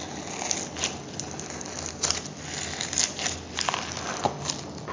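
Crunchy slime being squeezed and kneaded by hand, giving a run of faint, irregular crackles and pops.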